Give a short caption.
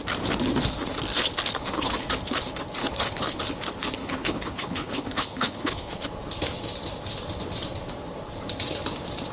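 Guinea pigs chewing watermelon: a steady stream of small, crisp, wet crunching clicks as their teeth work through the red flesh and rind.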